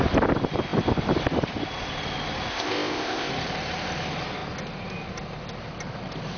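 Wind buffeting the microphone for about the first two seconds, then the steady running noise of a car driving slowly, heard from inside the cabin.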